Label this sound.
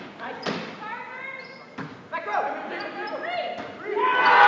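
volleyball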